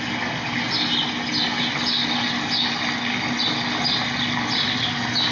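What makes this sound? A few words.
bird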